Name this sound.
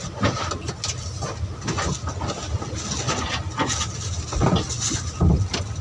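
wooden boat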